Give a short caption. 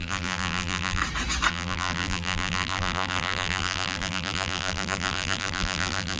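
Coarse 80-grit sandpaper rubbed by hand in rapid back-and-forth strokes over the molded plastic of a steering wheel spoke, scuffing the slick surface so epoxy and paint will adhere.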